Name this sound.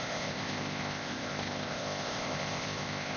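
lawn mower engine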